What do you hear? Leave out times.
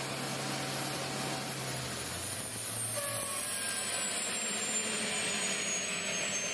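Small gas turbine engine running with a loud rushing noise and a high whine.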